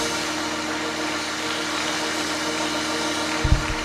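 A church organ holds one sustained chord over a steady wash of congregational applause and praise. About three and a half seconds in, bass drum hits from the drum kit start coming in.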